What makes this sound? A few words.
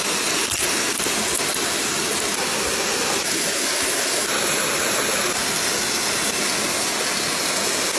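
aluminium foil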